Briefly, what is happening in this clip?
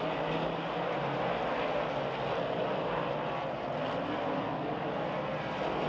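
A field of 358 dirt modified race cars, their V8 engines running together in a steady roar as the pack circles the track.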